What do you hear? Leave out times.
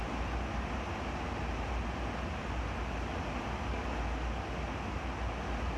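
Airliner cabin noise in flight: the steady drone of the engines and rushing air, heaviest in the deep bass and unchanging throughout.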